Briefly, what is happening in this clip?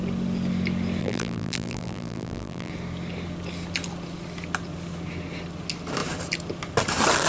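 Crinkling of a Lay's potato chip bag and sandwich wrapper being handled, in three loud stretches.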